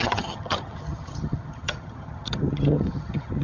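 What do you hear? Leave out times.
Wind rumbling on the microphone, with scattered sharp clicks and knocks.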